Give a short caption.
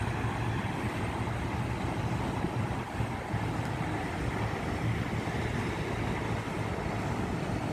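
Steady road traffic noise from a busy main road: a continuous low rumble of passing vehicles.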